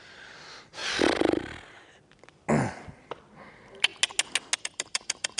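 A horse snorts, blowing hard through her nostrils with a fluttering rattle, about half a second in. A short falling sound follows, then a rapid, even run of sharp clicks near the end.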